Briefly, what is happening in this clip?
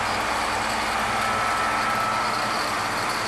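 Baldor bench grinder's electric motor running steadily with no load: an even hum with a thin high whine. It spins freely, and the seller suspects a slight wobble.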